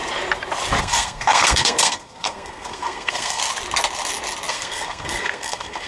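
A short rattle of rapid mechanical clicks about one and a half seconds in, then scattered light clicks and knocks as an airsoft rifle and gear are handled.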